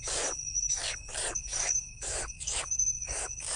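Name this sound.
owl chick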